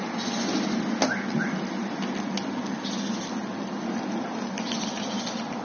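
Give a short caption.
Eurasian red squirrel gnawing a nut held in its paws.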